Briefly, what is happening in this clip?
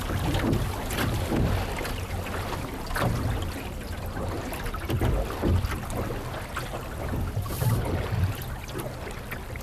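Water splashing and gurgling along the hull of a Melonseed sailing skiff under way, with irregular slaps of small waves and wind rumbling on the microphone.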